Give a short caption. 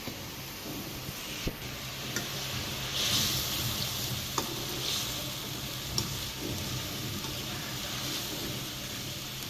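A thin fish curry of hilsa, new potatoes and tomatoes simmering and sizzling steadily in a karahi in its last minutes of cooking, with coriander just stirred in. A few sharp knocks of a utensil against the pan.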